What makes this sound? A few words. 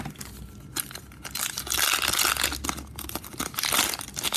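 card pack wrapper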